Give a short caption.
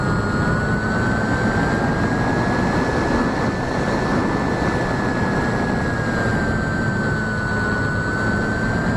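Model airplane's motor and propeller running steadily in flight, heard from on board: a whine that drifts slowly up and down in pitch as the autopilot works the throttle, over heavy wind rush across the microphone.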